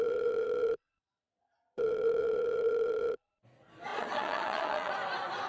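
Telephone ringback tone: two long steady beeps, each about a second and a half, with a gap of about a second between them, as a call goes through. After a short pause a steady hissing noise fills the last two seconds.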